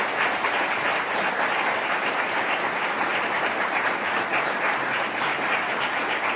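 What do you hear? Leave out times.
Lecture-hall audience applauding steadily.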